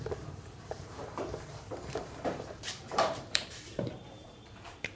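Cloth wiping a whiteboard in short rubbing strokes, followed by a few sharp clicks and knocks near the end.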